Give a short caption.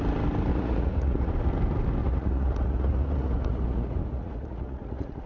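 Motorcycle engine running while riding, with wind rushing over the bike-mounted microphone.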